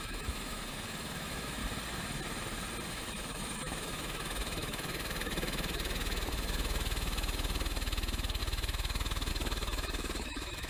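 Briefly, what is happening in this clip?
Helicopter's turbine engine and rotor running on the ground after landing, a steady whine over a heavy low rumble, heard through the open cabin door.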